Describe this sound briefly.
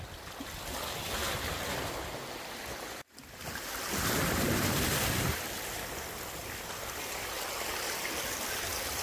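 Black Sea surf washing onto the shore, with wind on the microphone.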